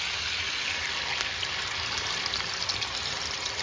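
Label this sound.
frying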